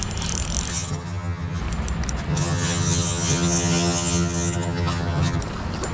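Steady hum of motor vehicle engines, with one engine growing louder for a second or so about three and a half seconds in.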